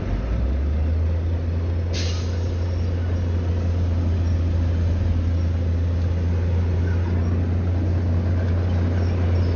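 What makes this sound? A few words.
dump truck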